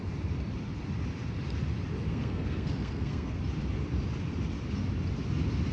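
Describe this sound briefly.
Norfolk Southern freight train's cars rolling past at speed: a steady heavy rumble with wheels clattering on the rails.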